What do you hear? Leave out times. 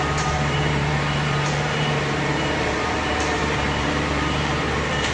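Kubota DC-70 combine harvester's diesel engine running steadily while the machine is driven on its rubber tracks.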